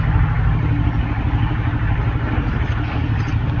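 A running motor's steady low hum, even in loudness throughout.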